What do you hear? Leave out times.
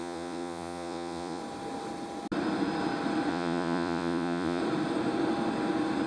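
Steady whine and rush of a turboprop airliner's engine running on the apron.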